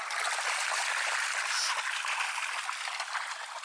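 Water splashing and running in a shallow river, swelling about a second in and then dying down.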